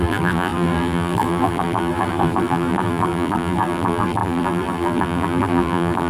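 Quick, uneven series of light ticks, about three or four a second, over a steady low hum.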